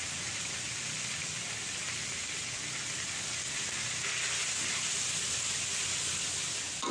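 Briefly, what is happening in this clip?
Stir-fry sizzling steadily in a metal wok, with a metal spatula scraping and clanking against the pan.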